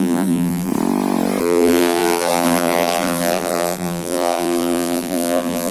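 Dirt trail bike engine revving hard on a steep dirt hill climb, its pitch rising and falling with the throttle. It is loudest about two seconds in.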